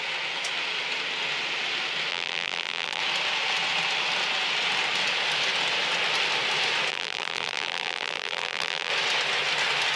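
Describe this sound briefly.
OO gauge model diesel locomotive and container wagons running along the track, the wheels rattling over the rails.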